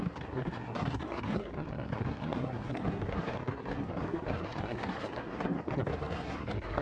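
Wind buffeting the microphone at the open doorway of a Siemens EMU suburban electric train running at speed, with the train's running noise underneath. Loud and steady throughout.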